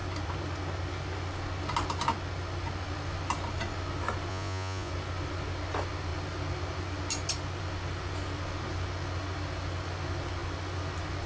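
Scattered light clicks and taps of hands and small tools handling something, a few at a time and irregular, over a steady low hum.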